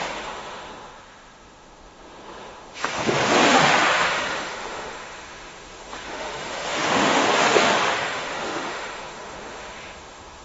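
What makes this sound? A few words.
pool water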